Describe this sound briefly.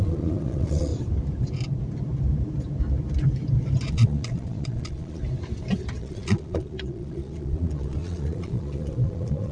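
Car driving slowly through an underground parking garage, heard from inside the cabin: a steady low engine and tyre rumble.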